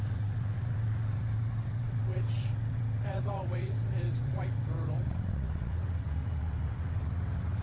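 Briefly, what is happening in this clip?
Harley-Davidson touring motorcycle's V-twin engine running at highway speed, heard from the rider's seat with wind rush.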